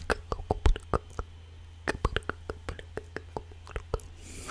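Quick, irregular clicks and pops right at the microphone, one loud pop about a second in, then a short breathy whisper near the end.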